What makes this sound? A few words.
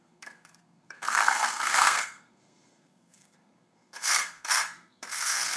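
trowel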